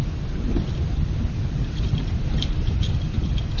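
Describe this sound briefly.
Wind buffeting the action camera's microphone on an open boat, a steady, uneven low rumble.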